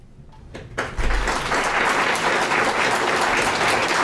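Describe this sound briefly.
A held final chord of a live jazz piece fades away.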